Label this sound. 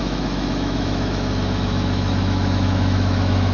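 tractor engine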